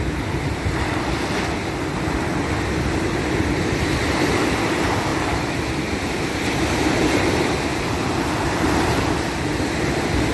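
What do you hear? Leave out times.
Surf washing onto a beach, a steady rush of breaking waves that swells and eases, with wind buffeting the microphone.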